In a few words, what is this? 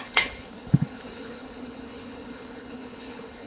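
knocking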